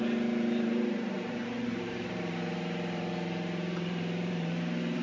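A carburetted Holden 308 V8 stroked to 355 cubic inches running on an engine dyno under load. It holds a steady speed, then drops to a lower steady speed between one and two seconds in, as the dyno is set to hold fixed rpm points.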